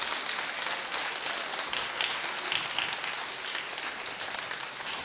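An audience applauding, a dense patter of many hands clapping that dies down near the end.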